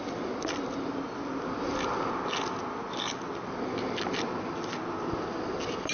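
Table knife spreading butter on a crusty slice of homemade bread: light, scattered scrapes and crackles of the blade on the crust, then a sharper click and a few louder thumps near the end.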